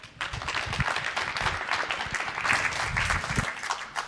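Audience applauding, many hands clapping together, starting about half a second in and thinning near the end.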